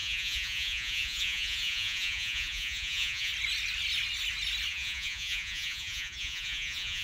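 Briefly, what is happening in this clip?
Rural outdoor ambience: a dense, steady chorus of high-pitched chirping, with a low rumble underneath.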